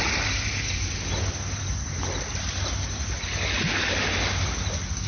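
Wind rumbling steadily on the microphone, with faint small waves lapping at the shoreline and a brief faint knock about three and a half seconds in.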